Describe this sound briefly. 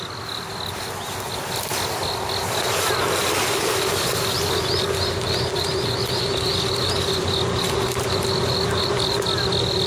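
Insects chirping in a steady chorus, a fast pulsing trill high up over a low steady hum.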